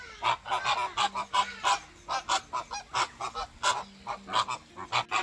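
A flock of flamingos honking, short overlapping calls coming several times a second.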